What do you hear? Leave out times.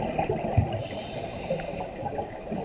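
Scuba regulator breathing heard underwater.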